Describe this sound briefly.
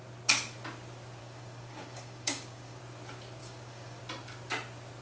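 Scattered sharp clicks and clacks of small mounting screws and the plastic pump head of an EVGA CLC 120 AIO liquid cooler being handled while the wrong screws are swapped out.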